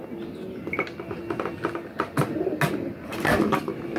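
Light clicks and taps of wires and fingers on an access-controller circuit board's screw-terminal blocks, a few scattered ones with the sharpest about three and a half seconds in. A bird coos softly underneath.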